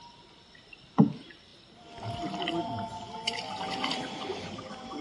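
Canoe paddling on calm water: a paddle knocks once against the canoe's hull about a second in, then quiet paddle strokes and water sounds follow. Faint drawn-out steady tones sit behind them.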